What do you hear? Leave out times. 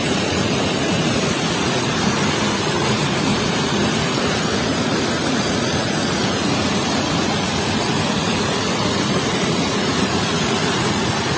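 Steady rushing of a forest stream and small waterfall.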